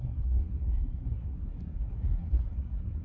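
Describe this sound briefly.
Steady low rumble of a taxi driving on city roads, heard from inside the cabin, with a few faint clicks.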